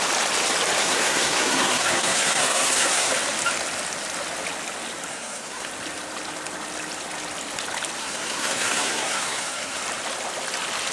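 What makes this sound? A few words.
water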